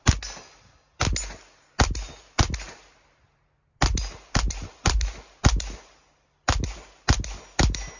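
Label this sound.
pistol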